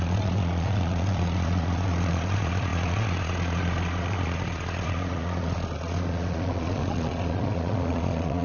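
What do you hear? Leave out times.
Swaraj 855 FE tractor's three-cylinder diesel engine running steadily under load in third gear, pulling a working super seeder whose rotor churns the straw and soil of a paddy field.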